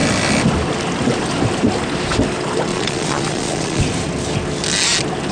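Boat under way offshore: twin Suzuki 250 outboards running and water rushing past the hull, with wind on the microphone. A few short knocks are scattered through it, and a brief rush of noise comes near the end.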